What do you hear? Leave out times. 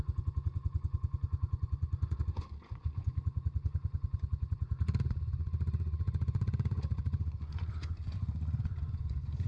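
KTM dirt bike engine running steadily at low speed over a rocky trail, with rocks clattering and knocking under the tyres. The engine note dips briefly for a moment late on.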